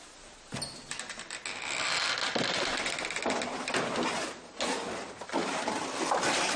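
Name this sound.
footsteps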